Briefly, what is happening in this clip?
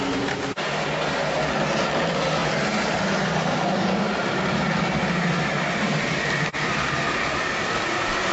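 Model electric train running on the layout's track: a steady whir of the small motor and wheels running over the rails, with faint steady whining tones.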